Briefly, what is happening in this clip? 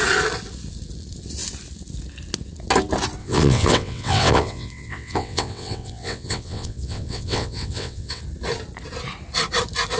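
Crackling ticks from a wood fire under an iron griddle.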